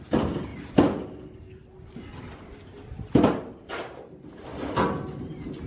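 Irregular sharp knocks and bangs of building work, about six strikes spread over the few seconds, some with a short ringing tail.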